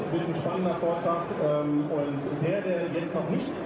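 Speech: a man talking in German into a handheld microphone.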